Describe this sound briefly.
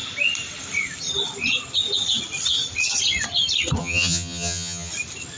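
Small birds chirping over and over in short, high notes, some of them falling in pitch, with a few louder, short noise bursts.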